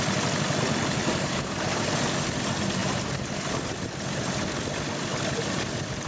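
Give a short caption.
Small outboard motor running steadily at trolling speed, a low even hum, with wind noise on the microphone.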